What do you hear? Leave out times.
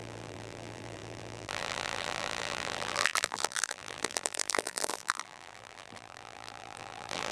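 Car tyre rolling over hard plastic toys, crushing them with clusters of sharp cracks and snaps, over the low steady hum of the car's idling engine.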